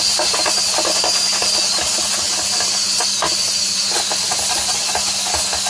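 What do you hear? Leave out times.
Soft, irregular pats and taps of pieces of soft dough being rolled into balls between the palms and set down on a countertop, over a faint steady hiss.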